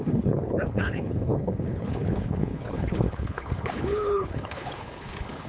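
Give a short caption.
Wind buffeting the microphone over water splashing as people wade through shallow sea water with a swimming dog; the noise comes in irregular gusts and rushes.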